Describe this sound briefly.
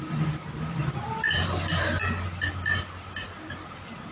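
Fork scraping and clinking against a plate while gathering noodles.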